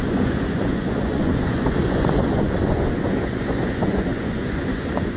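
Ocean surf breaking and washing over rocks in a steady, loud rush, with wind buffeting the microphone in a heavy low rumble.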